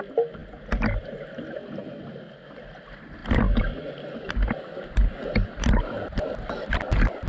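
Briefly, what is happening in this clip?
Water heard through an underwater camera: a loud bubbling rumble.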